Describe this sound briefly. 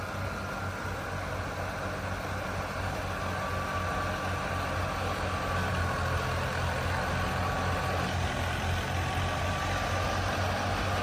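Old Fiat 480 tractor's diesel engine running steadily, with a humming whir from the wheat thresher it drives.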